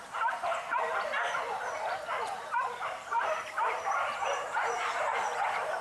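Hunting dogs barking and yelping in a rapid, overlapping chorus, several calls a second without a break: a pack giving tongue on the trail of a wild boar.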